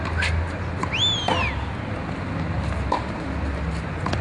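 Tennis ball being struck and bouncing on a hard court during a rally: a sharp hit about one and a half seconds in, then lighter pops about three and four seconds in. A short high squeak rises and falls just before the loudest hit.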